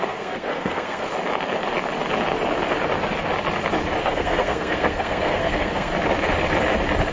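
Trek Farley 5 fat bike rolling along a packed snow trail, its wide tyres crunching and scraping over the snow without a break. A low rumble builds from about two seconds in.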